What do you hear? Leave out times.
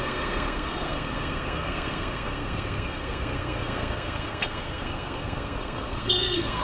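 KTM 390's single-cylinder engine running steadily while the motorcycle is ridden, a continuous low rumble mixed with road and wind noise.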